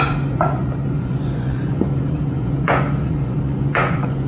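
A spatula knocking against a glass mixing bowl while the last of a squash casserole mixture is scraped out: four short, sharp taps spread over the seconds, one with a brief glassy ring.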